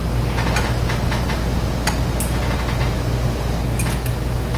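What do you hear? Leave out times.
A few light, scattered clicks of small metal carburetor parts being picked through by hand, over a steady low hum.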